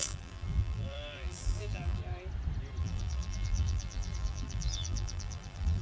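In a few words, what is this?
golf club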